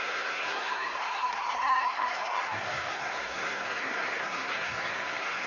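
Audience applauding at the close of a dance performance, with a few drawn-out cries over the clapping; the sound cuts off suddenly near the end.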